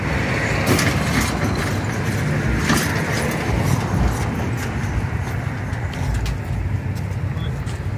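Lowrider hydraulic pumps on a 1987 Oldsmobile Cutlass running steadily as the switches are hit, lifting and dropping the car's front end. Several short, louder bursts come in the last two seconds.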